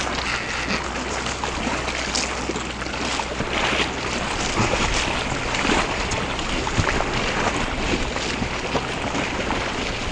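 A small boat's engine idling with a steady low hum, under a constant hiss of wind and lapping water.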